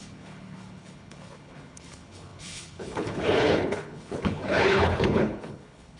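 White built-in closet's folding doors being opened by hand: two noisy sweeps about a second long each, the first about two and a half seconds in and the second just after it.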